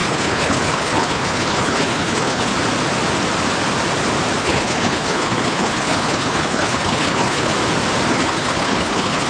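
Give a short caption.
A fast mountain river rushing, a steady, unbroken sound of churning water.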